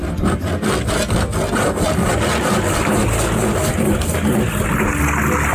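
A rapid rough rattling for the first few seconds, then water starting to pour and splash down a small faux-rock pondless waterfall once its pump is switched on, the splashing building over the last second or two.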